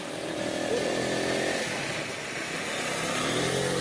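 Engine of a passing motor vehicle, its pitch rising and falling, growing louder toward the end.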